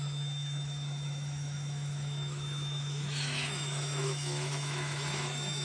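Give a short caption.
CNC 2417 desktop router's spindle motor running steadily while its bit engraves characters into a board: a constant low hum with a thin, high whine.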